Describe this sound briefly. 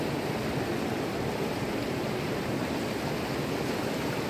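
Fast mountain river rushing over rocks and through shallow rapids: a steady, even rush of water.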